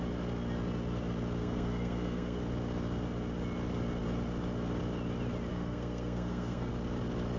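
1990 Toyota 4Runner heard from inside the cab while driving on a snow-covered road: a steady engine drone, with the heater blower running on high.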